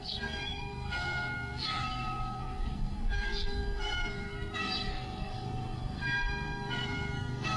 Rencurel, Frankrijk - Bonjour
While standing near the church of Rencurel, a biker is passing by. Church bells are ringing and a local decides to shorten the grass. (Recorded with ZOOM 4HN)
France, 3 July 2013, 17:00